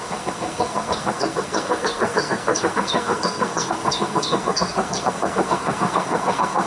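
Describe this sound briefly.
Distant steam locomotive working away.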